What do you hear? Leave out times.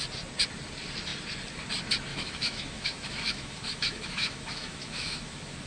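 Hand-drawing on a board: irregular scratchy pen strokes and small taps as a circuit diagram is drawn, over a steady low room hum.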